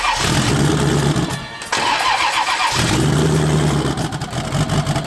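Starter cranking a frozen twin-turbo V8 primed with brake parts cleaner. The engine catches and runs rough for about a second, drops back to cranking, then catches again about two and a half seconds in: a cold start that keeps stumbling.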